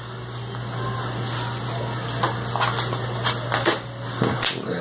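Magic: The Gathering cards being laid down and handled on a playmat: scattered soft taps and clicks, with one sharp tap near the end, over a steady low hum.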